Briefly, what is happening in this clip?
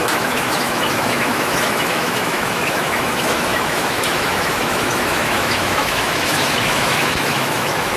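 Heavy rain falling steadily, an even hiss with scattered drop ticks.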